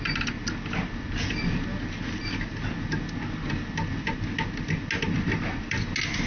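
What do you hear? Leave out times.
Irregular small clicks and light rattles of cables and plastic connectors being handled and pulled inside a metal controller box during disassembly.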